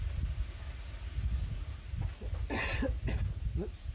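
A woman's short exclamation, 'oops', with a cough-like burst of breath, about three quarters of the way in, over a steady low rumble.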